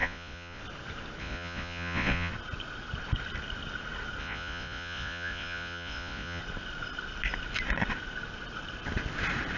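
A steady high-pitched hum runs underneath a few sharp clicks and taps, with a cluster of clicks near the end.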